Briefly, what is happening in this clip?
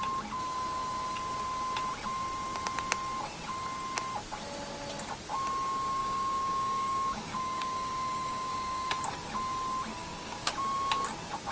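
Printer and scanner stepper motors driving a homemade two-axis CNC pen plotter as it draws: a steady high whine that starts and stops with each move and changes pitch slightly from one move to the next, with a few small clicks.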